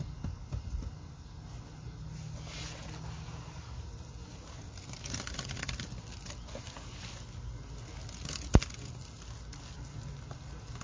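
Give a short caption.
Hands squeezing, pressing and crumbling dry powder in a plastic tub: soft crunching, crackling and dusty rustling as clumps break apart.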